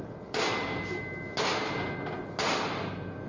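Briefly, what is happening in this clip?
Hammer blows on a welded joint of square steel tube clamped in a bench vise.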